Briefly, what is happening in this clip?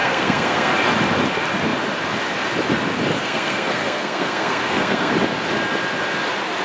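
Steady drone of large container ships' engines and machinery carried across the river, with faint steady whining tones over it and irregular gusts of wind on the microphone.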